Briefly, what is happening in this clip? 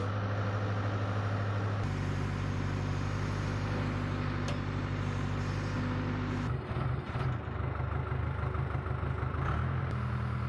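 Case 580K backhoe's diesel engine running under hydraulic load as the boom lifts a log.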